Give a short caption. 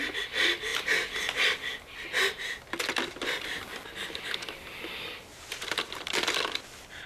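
An old rotary telephone handled in haste: a run of sharp clicks and rattles from the dial and receiver, mixed with quick breathy sounds.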